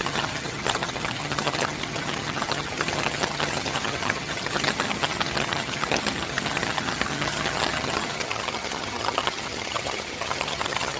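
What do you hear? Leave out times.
Heavy rain pouring down, a dense steady patter of drops.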